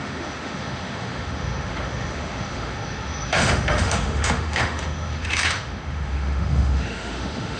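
A quick run of about six sharp clanks and knocks, starting about three seconds in, over a steady low rumble.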